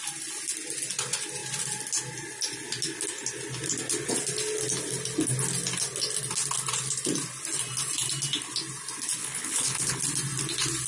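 Slit brinjals frying in hot oil in a kadhai: a continuous sizzle with many sharp, irregular crackles and pops.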